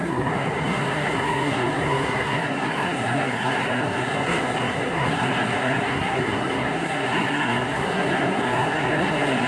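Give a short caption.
Komatsu PC120-5 hydraulic excavator's diesel engine running steadily under load while the machine works.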